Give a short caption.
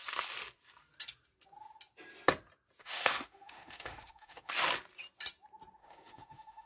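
A blade chopping into a coconut husk in a few sharp knocks, and the fibrous husk tearing and being pulled away from the nut in several short rasping bursts. A thin steady tone sounds several times between them.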